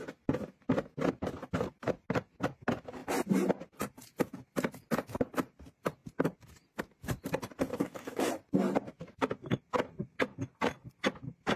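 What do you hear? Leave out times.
Unopened aluminium drink cans, and later small glass bottles, set one by one into a plastic storage bin: a busy run of quick clacks, knocks and clinks, with plastic scraping as things are pushed into place.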